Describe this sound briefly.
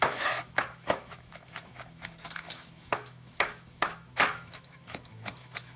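Knife chopping garlic on a cutting board: a long run of quick, uneven taps of the blade against the board.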